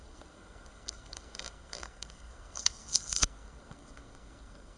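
Handling noise: scattered small clicks and short rustles, loudest about three and a half seconds in.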